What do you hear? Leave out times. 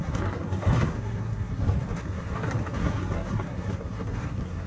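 Engine and tyre noise of a moving vehicle heard from inside the cabin: a steady low rumble, with a few short knocks or rattles along the way.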